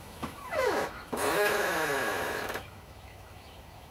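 A faint animal call: a short whine sliding down in pitch about a second in, then a longer, breathy call, also falling in pitch, that stops near three seconds.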